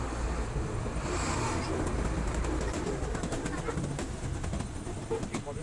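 Balloons being handled: a foil balloon crinkling and latex balloons rubbing, with a run of sharp, irregular clicks through the second half.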